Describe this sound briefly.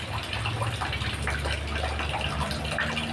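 Corded electric hand drill run in short trigger pulls.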